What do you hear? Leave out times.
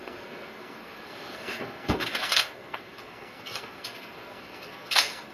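Kitchen clatter: a few short clinks and rustles.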